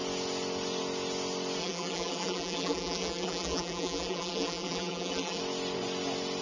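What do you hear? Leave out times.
Gravity-feed spray gun spraying paint.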